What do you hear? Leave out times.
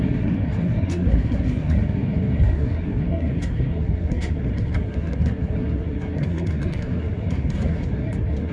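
Steady low rumble of an airliner heard from inside the cabin.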